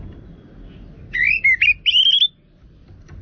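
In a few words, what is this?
thrush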